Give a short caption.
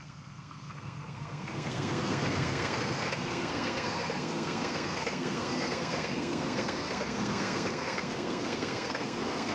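CC 206 diesel-electric locomotive and passenger train approaching with a steady low engine hum that grows louder.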